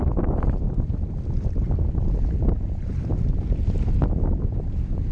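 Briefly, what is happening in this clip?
Wind buffeting the microphone over the steady low rumble of a rescue boat moving across floodwater.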